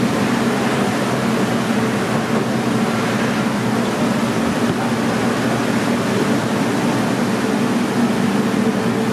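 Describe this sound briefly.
Steady hum and rush of a commercial kitchen's ventilation fans.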